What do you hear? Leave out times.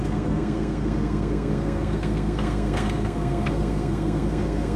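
Skid steer engine running steadily at constant speed, with a few brief clicks.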